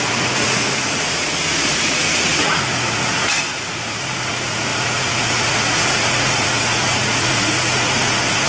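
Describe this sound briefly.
Scotchman CPO 250HT automatic cold saw running with a steady motor hum.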